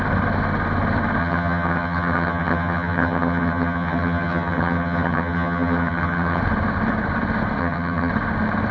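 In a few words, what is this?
ATV engine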